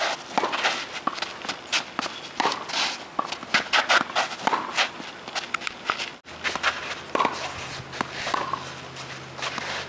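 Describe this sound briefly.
Tennis rally on a hard court: a steady, irregular run of sharp hits of racket strings on the ball and ball bounces, mixed with quick footsteps on the court surface.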